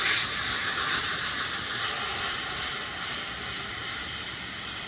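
A man's single long, uninterrupted breath: one steady hiss lasting about six seconds and slowly fading.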